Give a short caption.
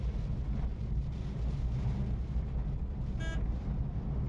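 A car driving on a wet road, heard from inside the cabin: a loud, steady low rumble of engine and tyre noise.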